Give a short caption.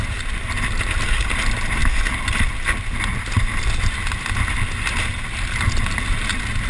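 Mountain bike riding down a rocky dirt trail: tyres running over dirt and stones with a low rumble of wind on the microphone, and a few sharp knocks as the bike rattles over rocks.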